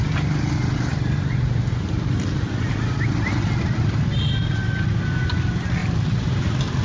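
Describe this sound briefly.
Steady low rumble of street traffic, with a few short horn toots.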